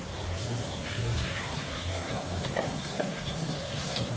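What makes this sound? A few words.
rooster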